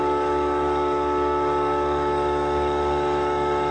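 Air compressor motor running with a steady, unwavering whine, building tank pressure back up after the air screwdriver has drawn it down.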